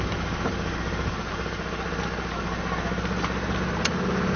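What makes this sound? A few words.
boat engine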